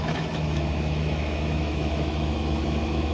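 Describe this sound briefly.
Cat mini excavator's diesel engine running steadily as it digs and moves dirt.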